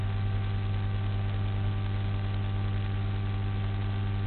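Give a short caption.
Steady electrical mains hum: a low buzz with several higher overtones over a faint even hiss, unchanging throughout.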